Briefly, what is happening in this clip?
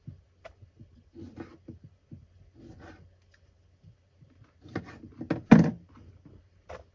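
Salad preparation on a wooden cutting board: irregular knife knocks and chopping against the board, with louder thunks as things are set down on the counter.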